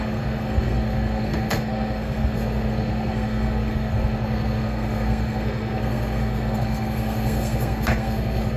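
Steady low hum with two sharp clicks: an Apple Pencil snapping magnetically onto the iPad's side about one and a half seconds in, and the folding cover of a magnetic iPad case shutting onto the iPad near the end, the louder of the two.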